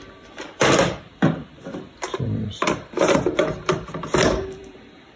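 Hard plastic clacks and knocks, about eight of them at irregular spacing, as 8-track tape cartridges are handled and changed in the player.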